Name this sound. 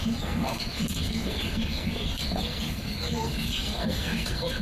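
bird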